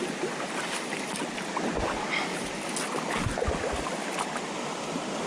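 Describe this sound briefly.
Shallow, rocky river water splashing in irregular surges as someone wades through it, over the steady rush of the current.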